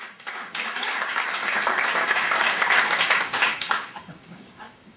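Audience applauding, swelling over the first second and dying away about four seconds in.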